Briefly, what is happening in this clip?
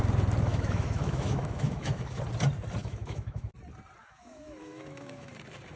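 Quad bike engine running steadily as it tows a train of barrel carts over gravel, with a few sharp clatters shortly before it stops.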